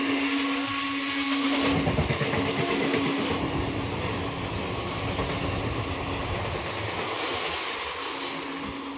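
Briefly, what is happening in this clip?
Passenger train's coaches rolling past and away on the track: wheels clattering over rail joints.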